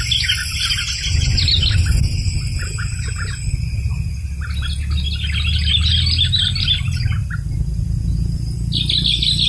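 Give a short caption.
Sooty-headed bulbuls (kutilang) chattering in three spells of quick, high calls.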